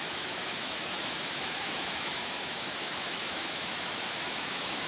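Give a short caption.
Steady, loud rush of water from an indoor surf-simulator wave ride, a thin sheet of water pumped at speed up and over the curved ride surface.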